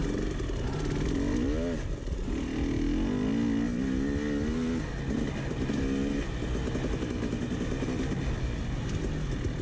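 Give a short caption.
KTM 300 XC single-cylinder two-stroke dirt bike engine being ridden, its pitch rising and falling many times as the throttle is opened and shut.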